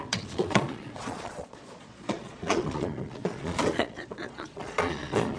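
Handling noise from a phone camera being picked up and moved: irregular knocks and rubs on the microphone, with faint voices.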